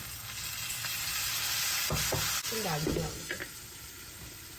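Bone-in goat pieces frying and sizzling in a pan with onion, chilli and spice mix while being stirred, the spatula knocking sharply against the pan twice about two seconds in.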